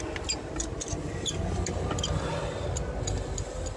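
Ratchet wrench clicking in short, irregular runs as a spark plug is turned out of the cylinder head with a socket and extension, over a low steady rumble.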